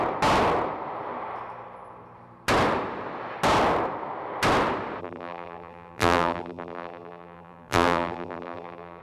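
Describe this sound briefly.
Taurus eight-shot .22 Magnum revolver being fired, sharp cracks in a string.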